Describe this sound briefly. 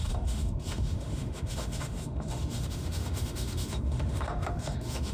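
Hand wire brush scrubbing rust off the steel wheel hub face of a Subaru Sambar, a steady rough back-and-forth scraping. It is cleaning the hub's mounting surface so the new brake rotor sits flat.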